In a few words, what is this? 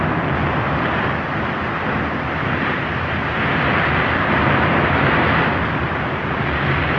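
wind and waves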